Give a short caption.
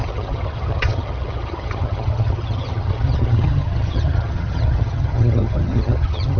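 Wind rumbling on the microphone.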